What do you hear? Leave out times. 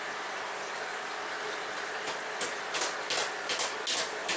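Cat scratching and digging in the litter inside a top-entry plastic litter box: irregular runs of short gritty scrapes in three clusters.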